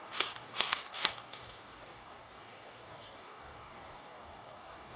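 M16-style airsoft rifle fired three times in quick succession, sharp snapping shots a little under half a second apart, followed by a fainter click.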